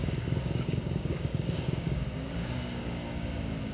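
Off-road motorcycle engine idling steadily, its low, even running slowly fading a little.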